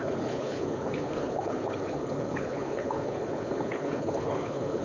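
Ghee boiling in a pot as cream is cooked down, a steady bubbling sizzle with many small scattered pops. The last of the buttermilk is boiling off and the ghee is close to ready.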